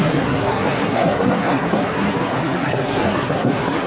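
Busy city street ambience: a steady rumble of traffic with indistinct voices of passing pedestrians.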